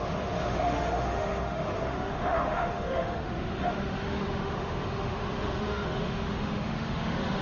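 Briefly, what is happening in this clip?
Motorcycle running in traffic with steady engine and road rumble, and dogs in cages on a pickup truck whining and yelping.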